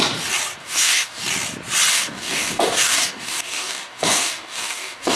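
Silky Katanaboy large folding pull saw cutting through a thick beech log in even back-and-forth strokes, about two a second, with a few short sharp knocks in between.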